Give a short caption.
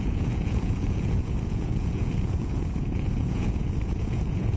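Riding noise from a BMW F800GS motorcycle on the move at steady road speed: a dense, even rush of wind on the microphone, heaviest in the low range, mixed with engine and road noise.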